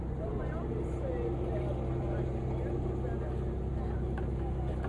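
A boat's engine running with a steady low hum, with faint voices in the background and a single knock near the end.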